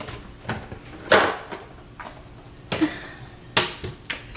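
Kitchen things being handled and put away at the counter: a string of sharp knocks and clatters, about seven in under five seconds, the loudest near the end.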